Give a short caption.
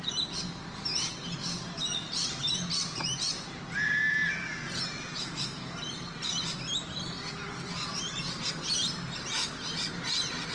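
A flock of noisy birds squawking and chattering, with harsh, rapid calls throughout over a steady low background hum.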